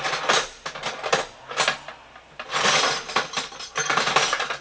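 Metal hand tools clinking and rattling against each other in five or so bursts, as wrenches are rummaged through to find the right size.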